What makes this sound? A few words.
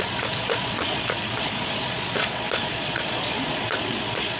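slime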